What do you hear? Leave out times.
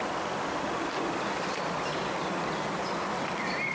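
Woodland ambience.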